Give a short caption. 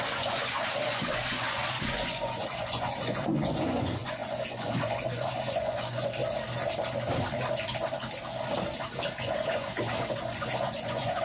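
Water running steadily from a tap into a plastic basin of soapy laundry, splashing as the clothes are rinsed by hand.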